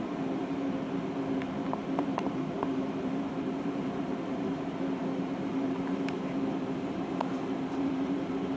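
Multicam MT22 CNC router sitting powered up with its drives just enabled, giving a steady electrical hum. A few light clicks come about one and a half to two and a half seconds in, and one sharp click near the end.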